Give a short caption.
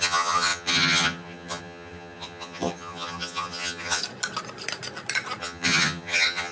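A metal spoon scraping and knocking against cans and a skillet while condensed cream soups are spooned out and stirred together, in irregular scrapes and clinks with a few louder knocks.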